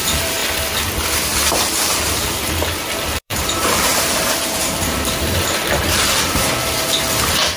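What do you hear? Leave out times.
Vacuum cleaner running with a steady motor whine.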